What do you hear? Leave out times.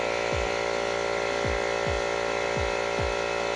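A machine running with a steady hum made of many held tones.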